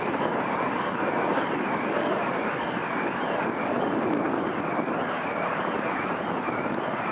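Steady, wind-like rushing noise, with a faint high tone warbling up and down about three times every two seconds.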